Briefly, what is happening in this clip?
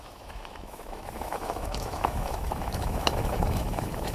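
Mountain bike rolling over a rough, rocky trail: steady tyre and rattle noise with many small knocks, and wind on the microphone.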